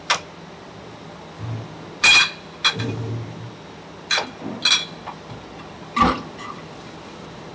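Glass milk bottles clinking against one another and the machine on an automatic filling line's conveyor: half a dozen sharp clinks at uneven intervals, the loudest about two seconds in, over a faint steady machine hum.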